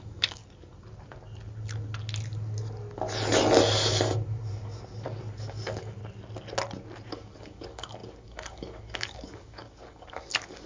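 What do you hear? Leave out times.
Close-miked eating: a man chewing mouthfuls of chicken gizzard curry with soft roti, with many small wet mouth clicks and crunching bites.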